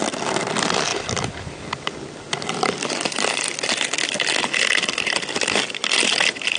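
Fireweed plants rustling and crackling as flowers and leaves are torn off by hand, in irregular bursts with sharp snaps, loudest near the end.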